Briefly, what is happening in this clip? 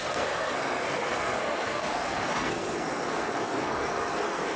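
Handheld gas torch being lit and burning.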